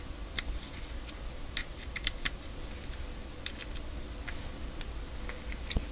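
Light, irregular metallic clicks and ticks from a folding knife with aluminum scales being handled at its pivot as the pivot screw is fitted and started with a small driver.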